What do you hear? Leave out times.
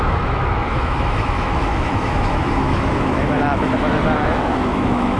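Steady wind rush on a bike-mounted camera's microphone, with tyre and road noise, while riding a road bike at speed.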